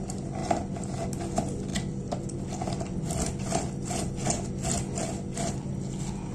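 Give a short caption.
Lemon halves being twisted and pressed by hand on a plastic citrus reamer over a glass jug.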